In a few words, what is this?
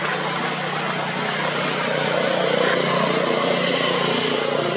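vehicle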